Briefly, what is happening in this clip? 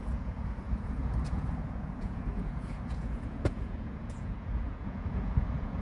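Outdoor ambience.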